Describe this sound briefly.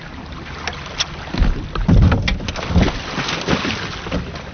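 Bass boat under way on a lake: steady outboard engine hum and rushing water with wind on the microphone.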